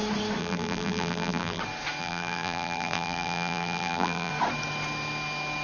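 Stepper motors of a MendelMax 3D printer driving the print head and bed mid-print, a faint steady whine whose pitch shifts about two seconds in as the moves change. A couple of brief ticks come a little past the middle.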